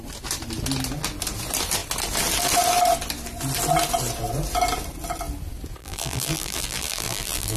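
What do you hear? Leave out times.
Snack bag crinkling as Cheetos Poffs puffs are shaken out and fall onto a clay plate, with light rustles and small taps.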